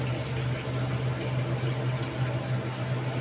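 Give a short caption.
Chicken pieces deep-frying in a wok of hot oil, a steady bubbling sizzle over a constant low hum.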